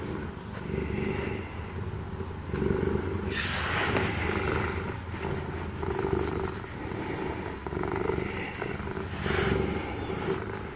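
Black domestic cat purring steadily, the purr swelling and fading with each breath. Two brief rustles, about three and a half and nine and a half seconds in.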